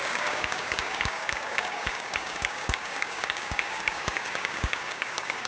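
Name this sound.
applause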